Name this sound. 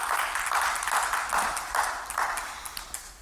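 clapping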